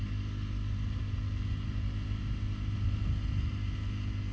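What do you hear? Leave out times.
Polaris Sportsman 500 HO ATV's single-cylinder four-stroke engine running under load while pushing snow with a front plow.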